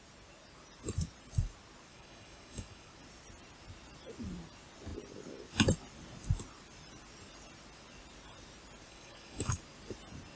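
Scattered sharp clicks of a computer mouse and keyboard, a few seconds apart, some in quick pairs, as a Ctrl+D shortcut is pressed and objects are clicked and dragged.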